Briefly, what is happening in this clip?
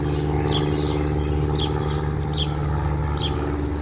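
Outdoor ambience.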